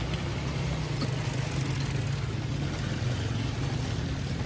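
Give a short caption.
The engine of the vehicle carrying the camera running steadily at low speed.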